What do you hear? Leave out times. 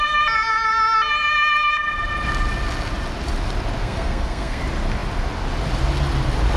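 German ambulance two-tone siren (Martinshorn) sounding, switching back and forth between a high and a low note.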